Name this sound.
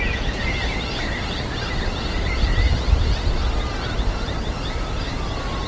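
birds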